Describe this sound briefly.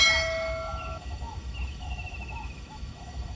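Birds chirping in short, repeated calls over a low rumble.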